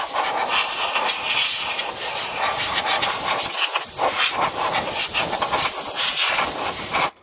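Airbrush blowing dry compressed air, with no paint in it, across a plastic scale model to blow it clean before decaling: a loud, fluctuating hiss that cuts off suddenly near the end.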